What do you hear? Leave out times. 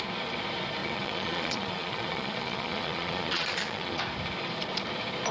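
Metal lathe running with a steady hum, with a scattering of short metallic clicks and clinks as tooling is handled at the machine to clear a drilling problem.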